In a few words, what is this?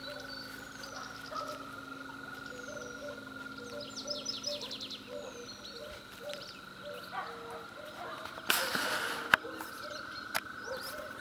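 animal calls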